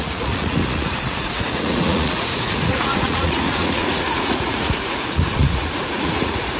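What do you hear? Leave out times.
Steady hiss of a high-pressure water jet spraying down a dumper truck at a vehicle wash.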